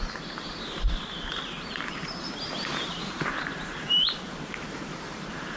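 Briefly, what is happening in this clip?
Small songbirds calling.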